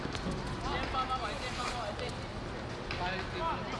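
Players' voices shouting across the pitch over a steady rumble of wind on the microphone.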